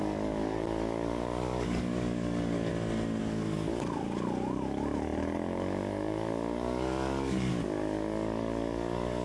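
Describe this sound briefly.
KTM RC200's single-cylinder engine through an SC-Project aftermarket exhaust, accelerating and shifting up: the pitch climbs and drops back at each gear change, over and over.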